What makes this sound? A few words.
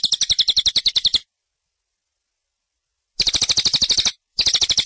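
bird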